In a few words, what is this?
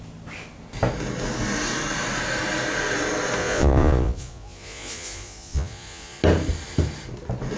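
hand plane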